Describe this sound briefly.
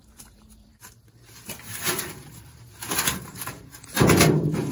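Muddy rocks scraping and knocking against a plastic wheelbarrow tub as they are gathered up by gloved hands: two short scrapes.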